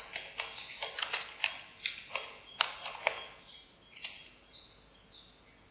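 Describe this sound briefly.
Computer keyboard typing.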